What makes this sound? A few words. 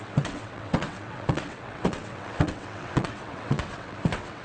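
knife chopping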